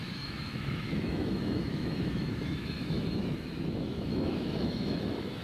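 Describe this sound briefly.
Turbine engines of MD 500 and Mi-2 helicopters running on the ground, their whines rising in pitch as they spool up, over a low rotor rumble.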